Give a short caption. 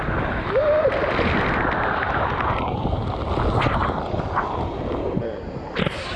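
Water rushing and spraying around a person sliding down an open water slide, heard close up.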